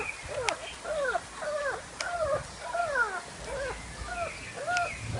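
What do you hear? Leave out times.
Dogue de Bordeaux puppies whining.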